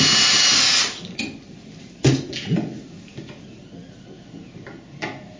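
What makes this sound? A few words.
drill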